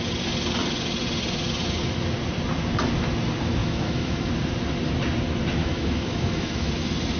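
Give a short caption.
Steady background noise with a few light clicks and knocks.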